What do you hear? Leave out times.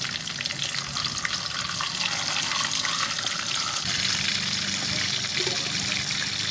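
Whole sea fish shallow-frying in hot soybean oil in an aluminium wok.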